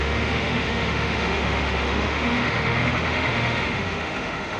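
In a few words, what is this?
dump truck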